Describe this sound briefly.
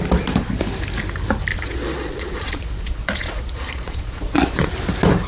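A spatula scooping and scraping thick pasta curry out of a frying pan into a plastic container: scattered soft scrapes and wet squelches with a few light knocks.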